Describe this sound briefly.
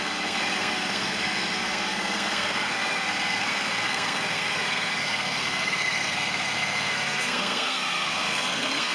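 A 2003 Chevrolet Avalanche's 5.3-litre V8 running at idle, heard close up with a steady high whine over the engine.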